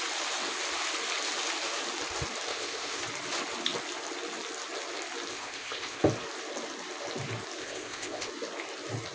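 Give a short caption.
Diced carrots, green beans and onions sizzling in hot oil in a frying pan.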